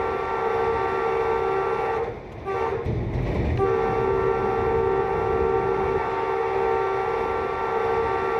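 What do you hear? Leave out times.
Pakistan Railways ZCU-20 diesel-electric locomotive's air horn sounded in long, steady blasts.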